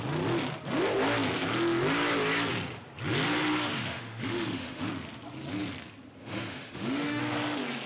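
Mega truck engine revving hard over and over, pitch rising and falling about once a second, as the truck spins and throws dirt. The engine note eases off near the end.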